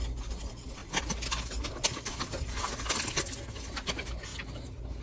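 Dry, crumbly smoothie mix (a BlendJet JetPack, peanut butter power breakfast) being poured from its cup into a BlendJet 2 blender jar. Faint rustling and pattering of granules with scattered small clicks, heaviest about three seconds in, some of it spilling onto the desk.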